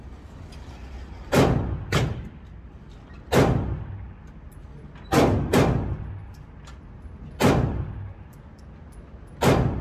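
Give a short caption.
Smith & Wesson M&P9 Shield Plus 9mm pistol firing about ten shots at an uneven pace, some in quick pairs, each shot echoing off the walls of an indoor range.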